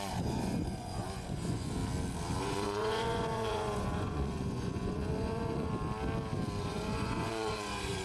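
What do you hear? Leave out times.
Yak-55 aerobatic plane's engine and propeller during aerobatic flight.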